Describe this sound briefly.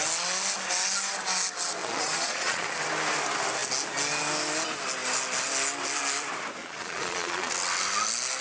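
Micro banger racing cars' small engines revving hard, their pitch rising and falling again and again.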